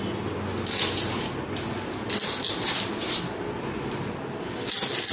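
Kitchen knife slicing through a bundle of kharkol leaf stalks into small pieces, the blade striking a marble countertop, in three short bursts of crisp cuts.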